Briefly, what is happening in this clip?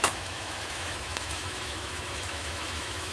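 Steady sizzle of food frying on the stove.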